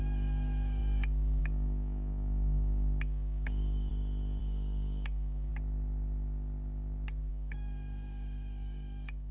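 TGX12 Ni-MH/Ni-Cd battery charger heard through contact microphones: a steady electrical hum, with high whining tones that switch on for about a second and a half and off for about half a second, over and over, with a small click at each switch. The sound grows slowly quieter toward the end.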